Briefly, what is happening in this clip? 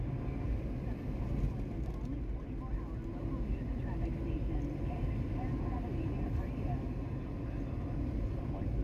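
Steady road and engine rumble heard from inside a moving car's cabin.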